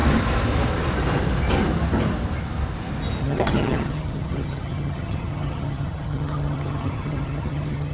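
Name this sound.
vehicle engine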